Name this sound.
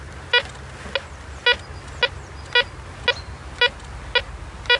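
metal detector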